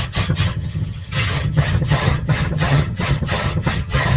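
Scotch-Brite abrasive pad scrubbed rapidly back and forth over the end of a metal exhaust pipe, about four strokes a second, with a brief pause about a second in. The pipe is being cleaned of debris before sealant is applied.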